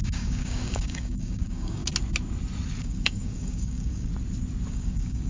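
A steady high-pitched insect trill over a low rumble, with a few faint clicks scattered through.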